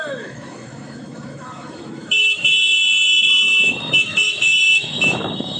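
A column of motorcycles running together on a road. From about two seconds in, a horn sounds in long steady blasts broken by a few short gaps.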